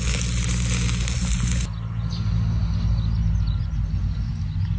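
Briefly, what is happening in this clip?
Lamb sizzling and its fat crackling on the wire grill of a shichirin charcoal-briquette stove.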